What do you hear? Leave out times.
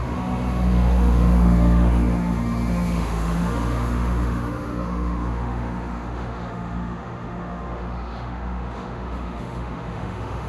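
Road traffic passing on a busy main road.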